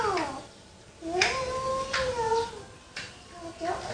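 A toddler's high, drawn-out vocalizing: a short falling cry at the start, then one long held note, with a few light clicks like plastic toy blocks knocking together.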